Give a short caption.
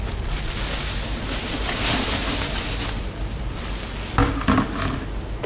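Black plastic garbage bag rustling and crinkling as an office wastebasket is emptied into it.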